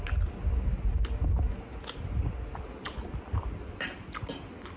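Close-up chewing of a mouthful of spaghetti in meat sauce, then a metal fork clinking twice against the plate about four seconds in.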